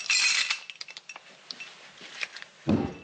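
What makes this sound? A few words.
clutch plates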